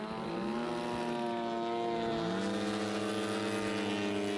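Giant-scale RC Pitts Model 12 biplane's 150cc gas engine and propeller, opened up in a few quick rising surges, then held at a steady high pitch at full power while the plane hangs nose-up.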